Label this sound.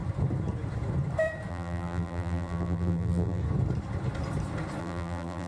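train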